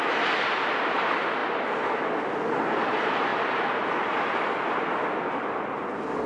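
Strong wind buffeting the camera's microphone, a steady heavy rushing noise that masks everything else.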